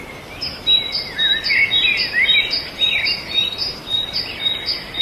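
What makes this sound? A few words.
bird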